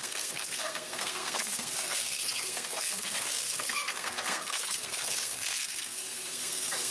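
Industrial dual-shaft hard drive shredder's rotary cutters chewing through hard drives: dense crunching and clattering of metal, with many sharp clinks of fragments. The high clatter stops abruptly near the end, leaving a lower machine hum.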